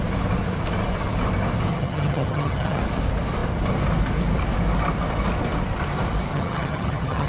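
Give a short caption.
City street ambience: a steady low rumble of traffic, with footsteps on stone paving.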